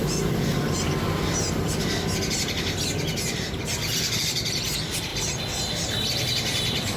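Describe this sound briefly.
Small caged birds chirping in short, scattered calls over a steady low background rumble.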